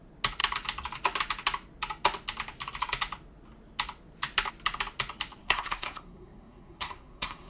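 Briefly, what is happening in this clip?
Typing on a computer keyboard: quick runs of keystrokes entering a line of text, broken by short pauses.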